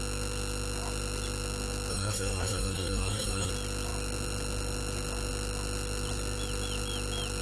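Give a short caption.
Steady electrical hum and whine: many fixed tones at once, unchanging throughout, typical of interference on a live camera's audio line. Faint, brief bird chirps come through underneath a few times.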